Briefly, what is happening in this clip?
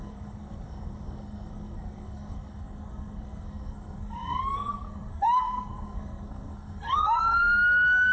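Police car sirens.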